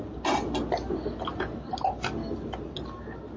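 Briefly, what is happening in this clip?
Pungsan dog eating dry kibble from a stainless steel bowl: irregular crunching, with kibble clicking against the metal bowl.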